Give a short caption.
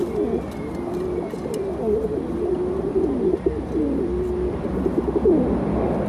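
Domestic pigeons cooing over and over, the low warbling coos overlapping one another.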